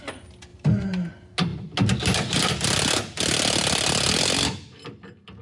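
Impact wrench hammering in rapid, uneven bursts for about a second and a half, then running in one solid burst of just over a second that cuts off suddenly.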